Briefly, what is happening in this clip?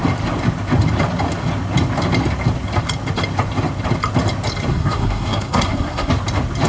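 Miele W2241 front-loading washing machine tumbling laundry and water in its drum during the wash phase.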